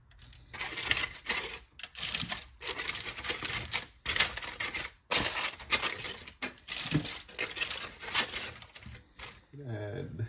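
Aluminium foil crinkling and rustling in irregular bursts as hands work over it on a baking sheet.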